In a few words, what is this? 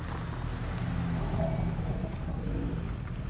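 car exhaust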